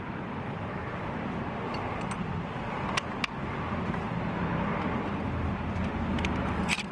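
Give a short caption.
Power drill with a socket driving in the mower's mounting bolts.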